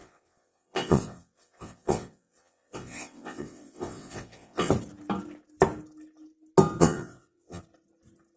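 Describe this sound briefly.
Wooden spoon stirring chicken pieces in a stainless steel pot, with irregular knocks and scrapes against the pot's sides and bottom.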